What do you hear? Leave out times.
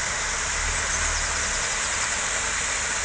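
Water from an artificial rock waterfall pouring and splashing into a shallow pool: a steady rushing hiss.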